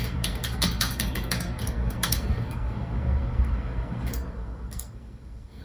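Typing on a computer keyboard: a quick run of key clicks for about three seconds, then a few scattered keystrokes before it stops.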